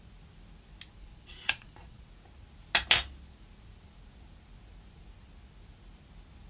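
Small stainless steel and plastic parts of a rebuildable tank atomiser being handled and pulled apart by hand: a few light clicks, the loudest pair about two and a half seconds in, over quiet room tone.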